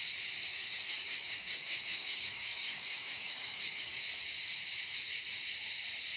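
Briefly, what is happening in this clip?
A chorus of cicadas singing: a steady, high-pitched, buzzing drone.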